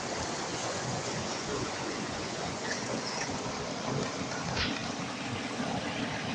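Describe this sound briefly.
Rushing water of a rocky mountain stream tumbling over boulders: a steady, even rush.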